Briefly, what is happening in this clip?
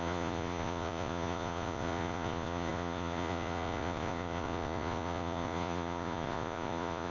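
Fire truck diesel engines running as the apparatus rolls slowly past, a steady low hum with road noise.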